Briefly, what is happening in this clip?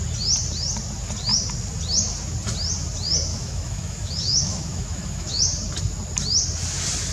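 A bird chirping repeatedly.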